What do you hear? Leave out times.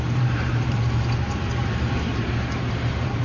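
Steady rain falling, with a few faint drop ticks, over a steady low hum.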